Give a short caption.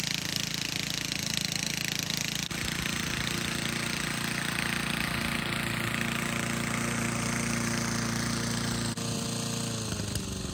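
Old gas walk-behind rotary lawn mower's small engine running steadily.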